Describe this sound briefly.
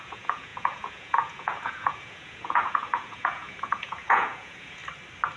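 Metal spoon clinking and scraping against a bowl while mixing raw chicken pieces with cornflour and egg yolk: irregular taps throughout.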